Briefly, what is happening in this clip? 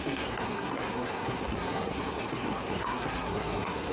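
Steady outdoor hiss, like running water.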